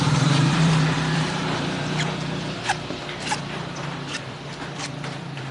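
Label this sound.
passing vehicle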